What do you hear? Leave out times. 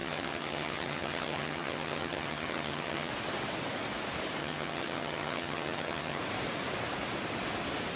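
Scheidegg waterfall.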